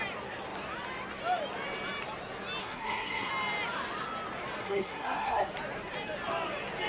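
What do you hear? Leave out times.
Crowd and players at a college football game, many voices shouting and calling out over one another.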